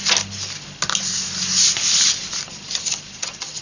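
Paper being lifted and handled on a craft mat: a few light taps, then a sliding rustle of paper a little under two seconds in.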